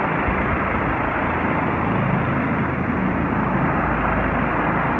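Rescue helicopter hovering at a distance, its rotor and turbine making a steady, even drone.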